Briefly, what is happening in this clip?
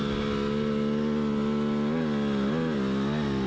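KTM enduro dirt bike engine under way on a dirt trail, revving up and down with the throttle.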